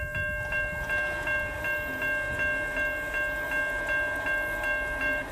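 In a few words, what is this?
crossing bell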